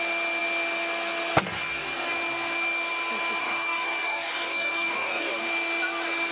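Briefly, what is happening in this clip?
Electric air blower running steadily with a high whine and a rush of air, blowing start air into a propane pulsejet.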